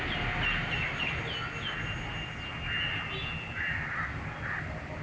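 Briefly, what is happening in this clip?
Birds calling.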